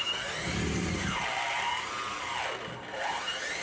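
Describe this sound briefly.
Electric hand mixer beating a stiff, damp gingerbread dough, its motor whine sagging and recovering again and again as the beaters labour.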